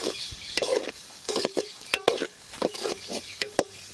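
Metal ladle stirring and scraping goat liver pieces frying in masala in a large metal pan, in repeated short strokes with sharp clinks as the ladle knocks against the pan.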